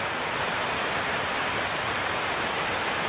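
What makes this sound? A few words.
river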